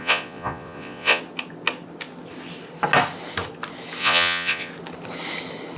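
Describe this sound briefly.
Irregular light clicks and taps, with a few soft rustles, from a utility knife and thermal pad strips being handled while the pads are cut to size.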